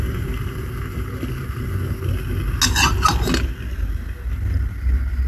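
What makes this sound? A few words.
metal mug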